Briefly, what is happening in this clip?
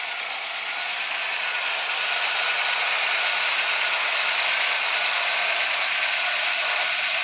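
Electric radiator cooling fans running.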